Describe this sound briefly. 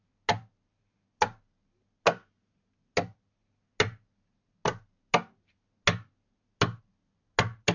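Small magnetic balls clicking against each other as hexagonal tiles built from them are set down and pushed together, with spells of rubbing and sliding over the surface.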